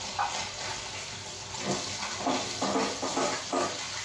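Kitchen work: a steady hiss, with four quick metallic clinks of utensils about halfway through.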